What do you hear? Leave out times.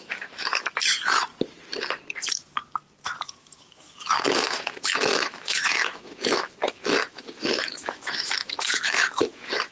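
Biting and chewing dry chunks of edible clay: a dense run of crisp crunches.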